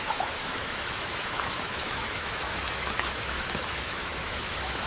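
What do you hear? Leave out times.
Steady rain falling on Korean onggi earthenware crocks: an even hiss dotted with many separate drop ticks.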